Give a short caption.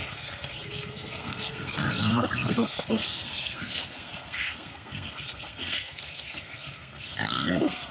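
A herd of pigs grunting while they forage, in irregular bunches of short calls with a few longer, held pitched calls among them.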